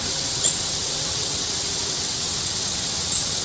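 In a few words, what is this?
songbird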